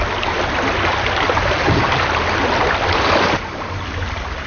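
Flowing river current, a steady rush of moving water; it drops a little quieter suddenly about three seconds in.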